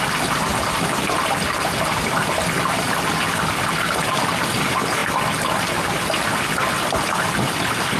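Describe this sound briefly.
A cat feeding with its head in a bowl: a steady, irregular run of small wet mouth clicks over a faint outdoor hiss.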